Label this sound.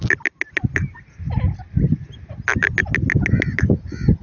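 francolin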